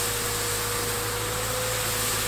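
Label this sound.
snow sweeper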